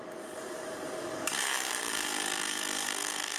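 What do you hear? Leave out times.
AC MIG welding arc on aluminum, from a Lincoln Power Wave S350 feeding 3/64-inch 4043 wire in straight argon.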